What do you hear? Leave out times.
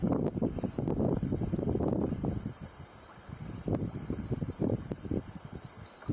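Wind buffeting the microphone in uneven gusts, over water lapping around a fibreglass mokoro canoe being poled along.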